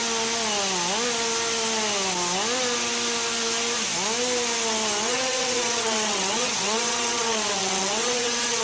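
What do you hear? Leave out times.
Horizontal band sawmill cutting through a log.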